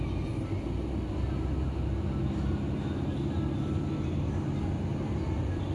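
Steady low rumble of road and engine noise heard from inside a vehicle moving at highway speed, with a faint hum of steady tones in it.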